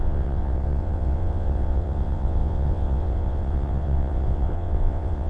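Car driving along a paved road, heard from inside the cabin: a steady low rumble of road and engine noise.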